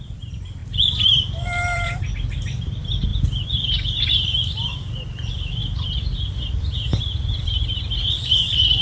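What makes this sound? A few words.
bird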